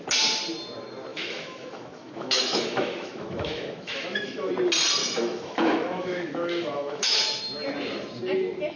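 Swords striking shields in sword-and-shield sparring: about six sharp cracks and bangs at irregular intervals, each ringing briefly and echoing in a large hall.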